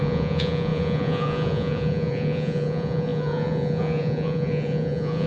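Steady motor hum at a constant pitch, with a single faint click about half a second in.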